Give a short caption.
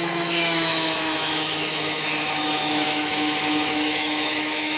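Woodworking planer running steadily with a high whine, planing small tulipwood strips.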